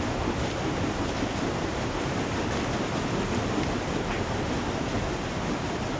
Stifsbäckerei St Peter, Salzburg, Österreich - Wasser Energie
Salzburg, Austria, April 2007